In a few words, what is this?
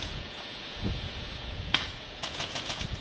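paintball gun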